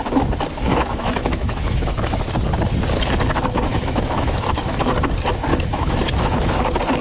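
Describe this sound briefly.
Mountain bike riding fast down a rough dirt trail: wind rumbling on the microphone, with the tyres rolling over dirt and the bike rattling and knocking over bumps.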